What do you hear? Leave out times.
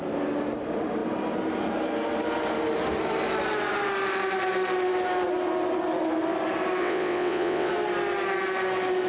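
Endurance racing cars at full speed, several engines heard together, their notes rising and falling as the cars accelerate, shift gears and pass by.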